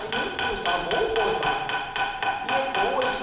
Shengshou Temple, Dazu Qu, Chongqing Shi, Chiny - The monk is praying - binaural
The monk is praying in Shengshou Temple
binaural recording, Olympus LS-100 plus binaural microphones Roland CS-10EM
Suavas Lewy
24 October 2016, 13:30